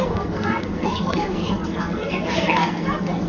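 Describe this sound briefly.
Children's voices chattering and calling out in a train carriage, over the steady low hum of the moving train.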